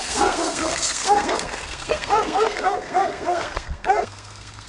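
A dog barking in quick runs of short barks, about five a second at the fastest, the last bark a little after four seconds in.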